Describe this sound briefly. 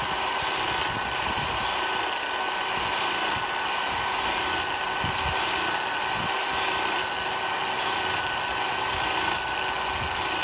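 Biax power scraper running steadily, its reciprocating blade stroking across the cast iron slide ways of a lathe compound to cut a crosshatch scrape pattern.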